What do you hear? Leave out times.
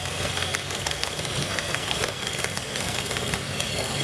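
Electric hand mixer running steadily with a high whine, its beaters whipping biscuit batter until it turns white and fluffy.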